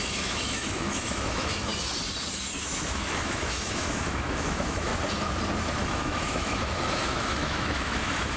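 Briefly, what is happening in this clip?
Freight train of tank cars rolling past close by: steel wheels clicking over the rail joints in a steady run of clacks, with a thin steady wheel squeal from the curving track.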